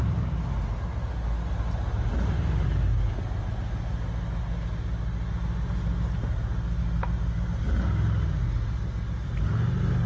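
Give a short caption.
Mercedes-AMG GT R's twin-turbo V8 running with a steady deep idle.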